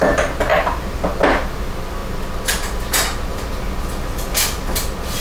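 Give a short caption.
Off-camera kitchen handling: several separate light knocks and clinks of dishes, containers or utensils being set down and picked up, over a faint steady low hum.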